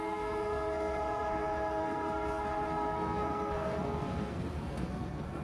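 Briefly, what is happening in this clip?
Norfolk Southern diesel freight locomotive sounding its multi-chime air horn: three short blasts over the low rumble of its engine.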